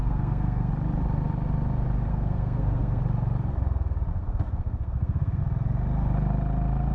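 Honda CB350RS's single-cylinder engine running steadily as the motorcycle is ridden, its firing pulses more distinct around the middle.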